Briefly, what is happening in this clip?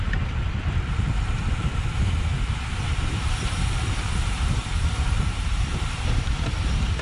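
Wind buffeting an action-camera microphone over road and tyre noise from a road bike at race speed: a steady, loud low rumble with a faint steady hum above it.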